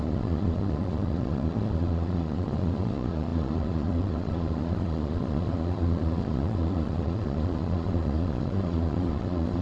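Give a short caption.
Steady cabin noise inside an Embraer ERJ145 regional jet on descent: the rush of air over the fuselage and the drone of its rear-mounted turbofan engines, with a low hum that holds unchanged throughout.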